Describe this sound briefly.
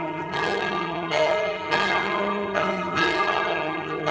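Three large bronze church bells, tuned E-flat, F and G and cast by the Jules Robert foundry of Nancy, ringing together in a continuous peal of overlapping strokes with a long hum between them, rung for mass.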